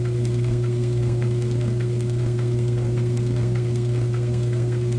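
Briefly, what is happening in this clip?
A steady low hum with a fainter, higher tone above it, unchanging throughout.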